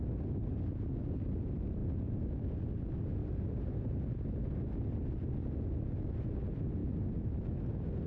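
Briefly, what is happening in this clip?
BMW R 1150 R's boxer twin engine running steadily under way, mixed with wind noise on the microphone.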